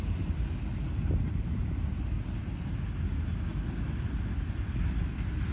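Freight train of autorack cars rolling past, its wheels on the rails giving a steady low rumble.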